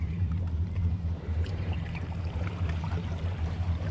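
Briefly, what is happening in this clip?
An engine idling with a steady low hum, and faint small ticks over it.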